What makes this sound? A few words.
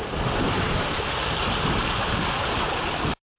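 ocean waves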